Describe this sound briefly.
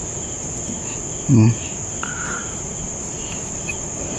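Crickets trilling steadily in one unbroken high-pitched tone.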